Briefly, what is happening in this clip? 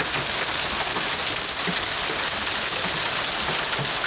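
Heavy downpour mixed with hail, pelting down steadily: a dense, even hiss of drops and hailstones striking paving, pond water and leaves.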